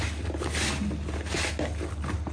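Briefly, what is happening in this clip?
Hands tossing cut okra in cornflour and spices in a plastic bowl.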